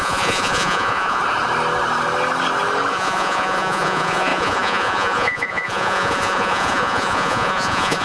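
Police squad car's siren sounding continuously, heard from inside the car, with a rapid pulsing warble and gliding tones. About five and a half seconds in it dips briefly and three short high beeps sound.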